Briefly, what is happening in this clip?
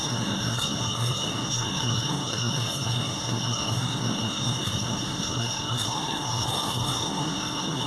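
Steady chorus of night insects, several high-pitched tones running evenly without a break.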